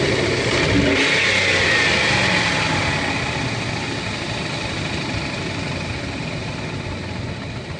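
2003 Dodge Ram's 4.7-litre V8 running with a tapping in the top end. It is blipped briefly about half a second in and settles back to idle, then grows steadily fainter.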